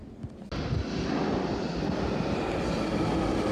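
London Underground Jubilee line train (1996 stock) at the platform: a steady rumble and rush of train noise that comes in suddenly about half a second in and holds.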